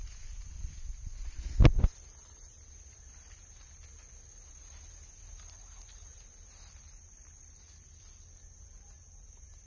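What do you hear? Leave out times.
Footsteps and rustling through dry leaf litter and undergrowth, with scattered cracks and handling knocks.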